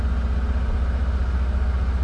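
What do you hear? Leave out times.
Vehicle engine idling, heard from inside the parked vehicle's cab as a steady low hum.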